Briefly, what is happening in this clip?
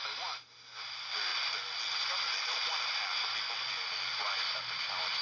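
Shortwave radio receiving a weak talk broadcast on 12160 kHz: a faint man's voice buried under heavy static hiss and steady whistles, from a signal fading in and out.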